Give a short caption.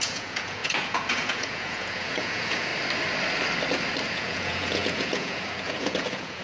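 Claw machine being worked.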